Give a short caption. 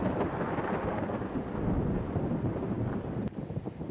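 Thunderstorm: rolling peals of thunder over a steady hiss of rain.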